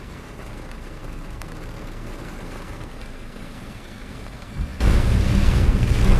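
A quiet, steady background hiss. About four and a half seconds in it jumps abruptly to heavy rain drumming on a moving car, over a deep low rumble.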